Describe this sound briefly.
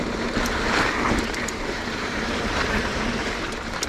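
Mountain bike descending a rough dirt and rock trail: tyres rolling and crunching over the ground, with frequent short knocks and rattles from the bike over bumps and a low rumble of wind on the microphone.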